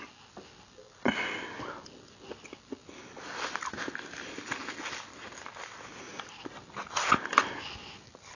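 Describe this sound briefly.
Close-miked eating sounds: a person biting and chewing fast food.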